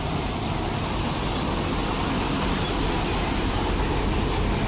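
Balkar combine harvester running at full working speed while cutting wheat: a loud, steady drone of engine and threshing machinery.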